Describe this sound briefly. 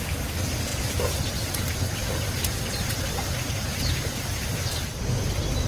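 Countryside ambience.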